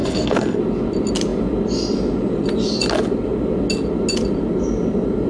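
Coffee beans and a metal scoop clinking against a small glass on a kitchen scale: about half a dozen separate light clicks spread over several seconds, over a steady low background hum.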